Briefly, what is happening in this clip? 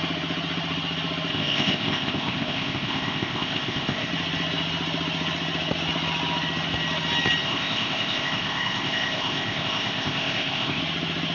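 Engine-driven portable sawmill running steadily while boards of dried salam (Indonesian bay leaf) wood are fed across its saw table.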